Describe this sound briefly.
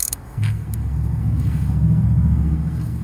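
Ratchet wrench clicking in short runs while loosened 17 mm bolts are spun out.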